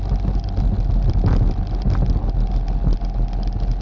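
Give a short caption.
ATV engine running steadily while riding, a constant engine tone over a heavy low rumble, with frequent short knocks from the ride.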